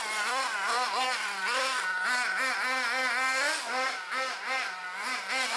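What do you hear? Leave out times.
Small two-stroke nitro engine of a Hobao Hyper ST 1/8 truggy, a Mac28 six-port, revving up and down over and over with a constantly wavering pitch, with a few short steadier stretches. The engine is tuned slightly rich from factory settings.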